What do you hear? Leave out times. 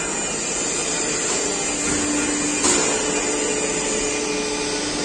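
Very large hydraulic CNC press brake running: a steady mechanical hiss and hum from its hydraulic drive.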